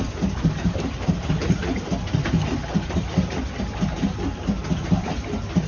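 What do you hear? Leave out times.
Pedal boat under way.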